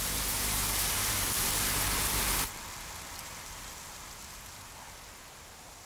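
A dense rushing flutter of a great swarm of moths' wings. It grows louder, drops off sharply a little under two and a half seconds in, and then fades away.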